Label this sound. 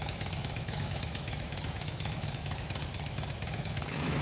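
motorcycle engine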